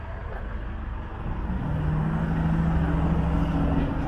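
An SUV's engine growing louder as it comes up close from behind, with a steady low hum setting in about halfway through.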